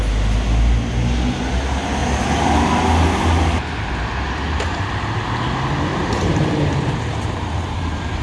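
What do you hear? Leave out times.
Low, steady road rumble inside a moving vehicle.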